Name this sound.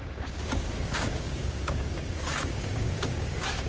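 cleaver chopping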